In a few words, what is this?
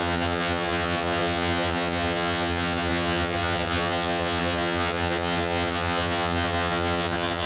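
rain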